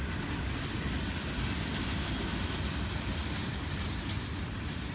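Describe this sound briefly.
Mixed freight cars of a passing freight train (tank cars, coil cars, covered hoppers) rolling by close at steady speed, with a continuous rumble of steel wheels on rail and the clickety-clack of wheels over rail joints.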